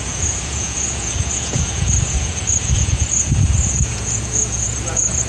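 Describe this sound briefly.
Insects chirping in a steady, high, pulsing trill.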